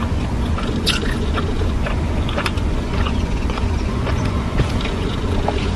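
A person chewing food, small scattered mouth clicks, over a steady low hum inside a car.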